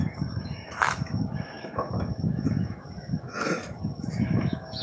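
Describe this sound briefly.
Birds calling in the background.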